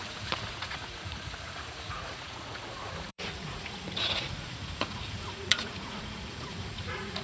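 Hot oil bubbling in a large wok over a wood fire, with poultry calling briefly several times in the second half and a sharp tap about five and a half seconds in.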